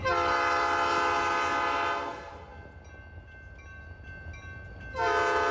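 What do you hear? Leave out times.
Norfolk Southern diesel locomotive's multi-chime air horn sounding long, long, short, long: the grade-crossing signal. Underneath it runs the low rumble of the locomotive's diesel engine.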